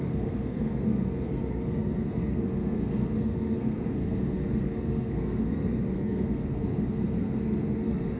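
Airbus A321neo's CFM LEAP-1A turbofan engines running at low idle, heard inside the cabin as a steady low rumble with a constant hum.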